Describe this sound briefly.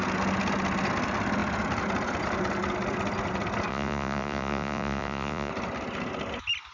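Massey Ferguson 240 tractor's three-cylinder diesel engine running steadily under load while pulling a ridger through soil.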